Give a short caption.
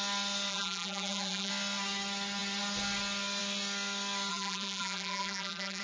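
Surgical bone saw on a robotic arm running with a steady buzz as it cuts bone during a knee replacement.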